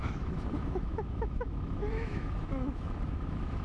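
Royal Enfield motorcycle cruising at highway speed: a steady, loud rush of wind and engine noise with no change in speed.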